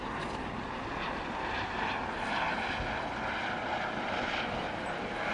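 A steady engine drone over outdoor city noise.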